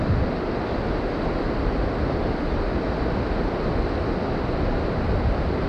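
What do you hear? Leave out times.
Steady rushing of a swollen mountain creek running high and fast.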